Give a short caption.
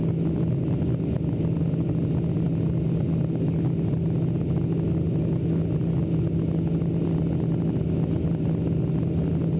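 Cabin noise of a Boeing 747-406 in its climb: the engines and airflow make a loud, steady drone with a constant low hum.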